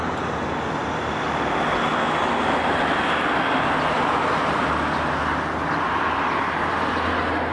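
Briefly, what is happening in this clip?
A road vehicle passing.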